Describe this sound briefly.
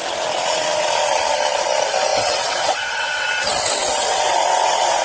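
Small homemade disc sander running with a piece of wood held against its spinning sanding disc.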